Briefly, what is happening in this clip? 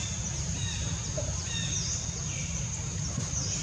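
Outdoor ambience: a steady high-pitched whine that dips in pitch now and then, short bird chirps, and a steady low rumble, with a few sharp clicks.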